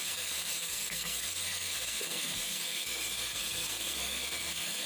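Wet ground tomato puree sizzling in a pan of hot oil tempered with mustard seeds and garlic: a steady, loud hiss as the water in the puree boils off on contact.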